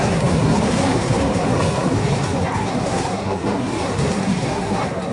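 Steady engine and road rumble heard from inside a moving bus.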